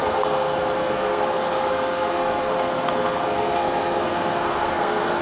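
Hydraulic scrap metal baler's power unit running steadily: a motor-and-pump hum with a steady whine, a lower tone joining about three-quarters of the way through.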